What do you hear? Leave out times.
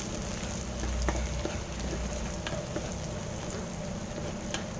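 Sliced red onions sizzling in hot oil in a wok, stirred with a wooden spatula that clicks and scrapes against the pan now and then.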